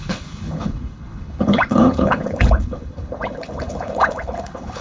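Air bubbles gurgling up through the bleeder tubes into the brake master cylinder's fluid reservoir as the brake pedal is pumped: air being purged from the master cylinder. A dull thump comes about halfway through.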